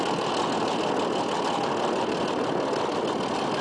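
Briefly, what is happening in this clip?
Old Caterpillar crawler tractor's diesel engine running steadily and loudly as the machine drives under its own power.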